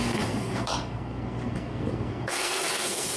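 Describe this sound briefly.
Parts washer spraying inside its cabinet.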